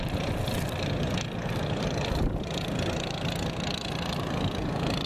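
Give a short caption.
Strong blizzard wind blowing across the microphone: a steady low rumble that doesn't let up.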